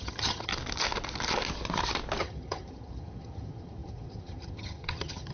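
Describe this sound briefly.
Foil wrapper of a trading-card pack being torn open and crinkled.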